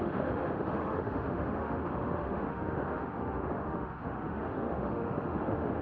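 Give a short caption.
Steady rushing road noise of a bicycle commute.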